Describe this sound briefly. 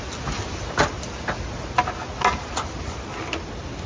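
Scattered sharp clicks and duller wooden knocks from hand work on timber porch framing, a dozen or so irregular strikes with no motor running, over a faint steady hiss.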